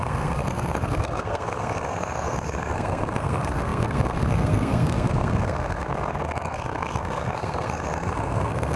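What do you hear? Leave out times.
Onboard sound of a 1/10 RC touring car driven by a Novak 13.5-turn brushless motor.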